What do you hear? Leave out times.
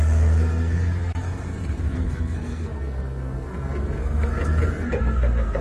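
Engine of an LPG-powered Toyota Tonero 25 forklift running with a steady low drone as it drives around.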